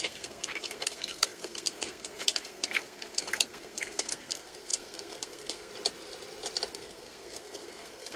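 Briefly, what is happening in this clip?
Meal-preparation sounds: rapid small clicks and clatter of utensils and dishes over a steady hiss.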